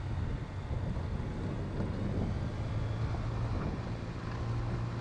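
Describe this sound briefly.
Motor scooter engine running at cruising speed, heard from a camera mounted on the scooter, with wind and road noise.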